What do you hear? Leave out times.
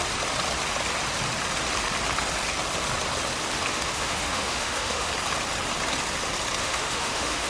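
Steady patter and hiss of water drops falling all over a pool's surface, like rain on water.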